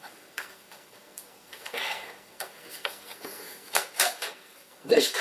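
Scattered sharp plastic clicks and knocks as a laptop's bottom access cover is fitted and pressed against its plastic case; the cover will not stay on without its screws. A short spoken word near the end.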